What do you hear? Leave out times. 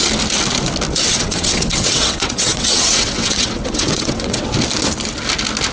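Brown wrapping paper on a cardboard box crinkling and rustling in irregular bursts as the box is unwrapped by hand.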